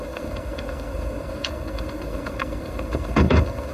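Handling noise from a smartphone and its USB cable as the cable is plugged in: scattered faint clicks, then two short knocks close together a little over three seconds in.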